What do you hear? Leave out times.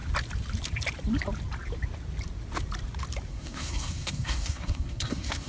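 Irregular soft clicks and rustles of footsteps through grass and mud, over a low rumble of wind or handling on the microphone.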